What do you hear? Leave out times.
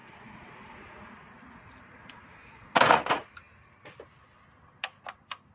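Metal hand tools clinking and clattering in three loud bursts.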